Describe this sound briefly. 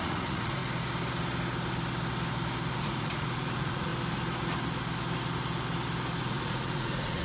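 Fire engine's diesel engine running steadily at a constant speed, driving its pump as it drafts water from a portable dump tank through a hard suction hose.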